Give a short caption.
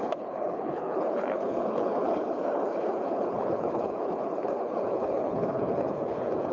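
Steady rushing rumble of wheels rolling fast over asphalt, even and unbroken throughout.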